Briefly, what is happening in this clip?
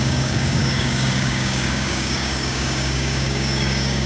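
Kubota BX23S compact tractor's three-cylinder diesel engine running steadily as the tractor drives.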